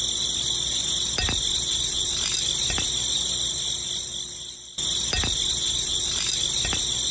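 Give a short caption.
A motor running steadily.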